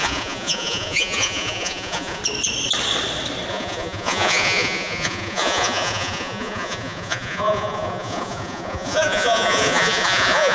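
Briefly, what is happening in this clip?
Badminton rally: sharp racket hits on the shuttlecock and shoes squeaking on the court floor, heard in a large hall.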